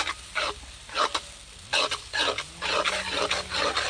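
Metal spatula scraping and stirring sliced onions in a black iron wok, in quick irregular strokes, with the onions frying in the oil.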